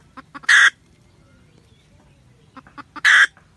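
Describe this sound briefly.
Red junglefowl hen cackling to call the rooster.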